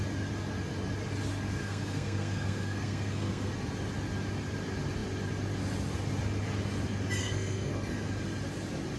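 Supermarket background: a steady low machine hum with a few faint steady tones above it, and a brief click about seven seconds in.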